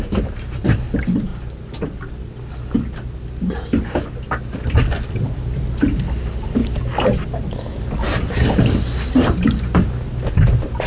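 Irregular knocks and clicks of a fish being reeled in and handled aboard a small boat, busier near the end, over a low steady rumble of wind and water.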